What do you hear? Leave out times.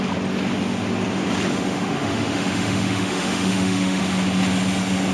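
Boat engines droning steadily across the water in a low, even hum, with wind noise on the microphone.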